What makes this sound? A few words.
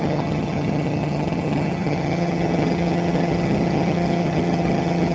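chainsaw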